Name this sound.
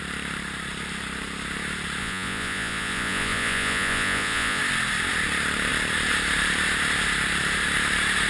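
motorcycle engine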